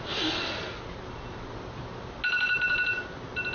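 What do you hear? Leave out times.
A telephone ringing.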